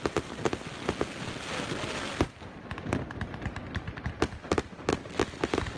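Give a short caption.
Fireworks display: a rapid, continuous barrage of bangs and crackles.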